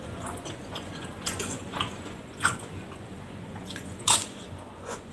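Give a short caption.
Metal spoon and fork clinking and scraping against an amber glass plate in scattered sharp clicks.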